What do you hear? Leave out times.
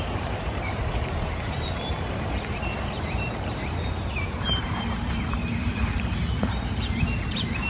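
Steady rush of a river running high after rain, with small birds chirping on and off above it.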